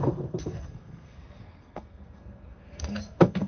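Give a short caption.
Stunt scooters clattering and rattling on pavement: wheels rolling over rough concrete and asphalt with sharp metal clacks from the decks. The sound comes in two bursts.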